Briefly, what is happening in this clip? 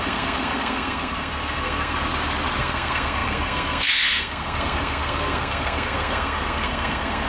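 Pierce fire engine's diesel engine running as the truck pulls up close and stops.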